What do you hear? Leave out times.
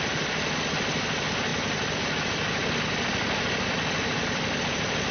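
Sawmill bandsaw running and ripping through a squared gmelina (white teak) beam: a steady, loud blend of machine drone and sawing hiss.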